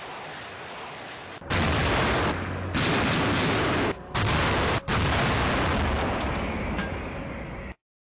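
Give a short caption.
Military live-fire sounds in a run of short clips with abrupt cuts.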